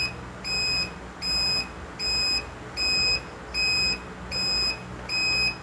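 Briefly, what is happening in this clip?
Motorcycle turn-signal buzzer beeping in time with the flashing signal lights.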